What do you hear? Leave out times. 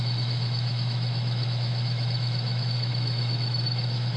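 Smithy CB-1220XL combination lathe-mill running on high speed with a loud steady motor hum, taking a turning pass on a pipe.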